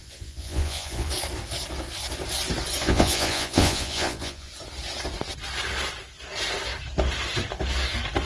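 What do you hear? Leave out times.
Rustling, scraping and crackling at a wood-fired clay tandoor as its hot inside is worked over with a cloth, over a steady low rumble.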